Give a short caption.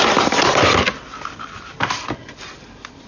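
Plastic felt-tip markers being taken out of a cardboard box and set down on a table: rustling of the box with many small plastic clicks.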